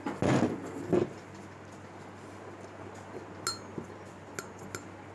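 70cc motorcycle cylinder head being handled on a wooden workbench: two heavy metal knocks about half a second and a second in, then a few light metallic clicks with a short ring near the end.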